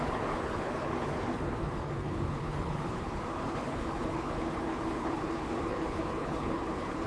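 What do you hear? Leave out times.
Montreal Metro Azur rubber-tyred train running, heard from inside the car: a steady loud rumble with several steady humming tones through it.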